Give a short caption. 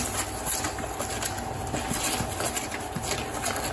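Two-week-old Miniature Bull Terrier puppies suckling at their mother's teats: an irregular stream of small wet smacking and clicking sounds, with a faint steady hum underneath.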